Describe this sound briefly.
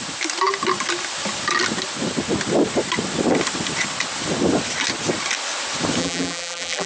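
A plastic flavor-infusion water bottle being handled as its screw lid and flavor tank are twisted: scattered clicks, taps and scraping of plastic parts and threads.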